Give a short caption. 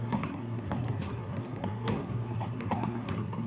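Wooden spatula knocking and scraping against a nonstick frying pan as chicken wings are tossed in a thick sauce: irregular clicks and taps throughout, over a steady low hum.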